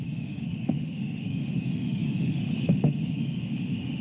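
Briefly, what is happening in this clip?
Aerial fireworks shells bursting.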